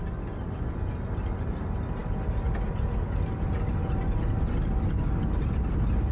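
Deep, ominous rumbling drone from a horror-film soundtrack, slowly swelling louder, with a faint steady tone held above it.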